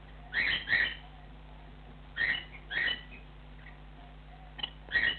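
Cockatiel calling: one short high call at the start, then three pairs of short calls, each pair a third to half a second apart and the pairs about two seconds apart.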